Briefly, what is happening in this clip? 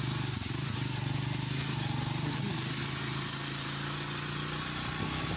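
Engine of an open-sided passenger vehicle running steadily as it drives, heard from among the passengers on board, with a constant rush of road and wind noise.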